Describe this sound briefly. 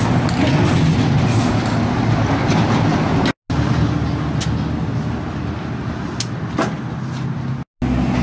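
Aerosol spray can hissing in repeated short bursts, with a few longer sprays, as a coating goes onto a finished axe.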